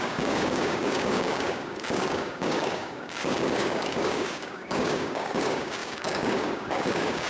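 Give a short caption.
260-shot Eclipse firework cake firing in rapid succession: a dense, continuous barrage of launches and bursts, with a few brief lulls.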